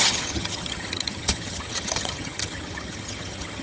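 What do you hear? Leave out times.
Leaves and branches rustling as someone pushes through dense undergrowth: irregular short crackly rustles.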